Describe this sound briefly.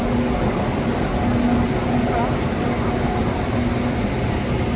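Steady hum and rumble of a stationary KTX-Sancheon high-speed trainset at the platform, with a low hum tone that comes and goes.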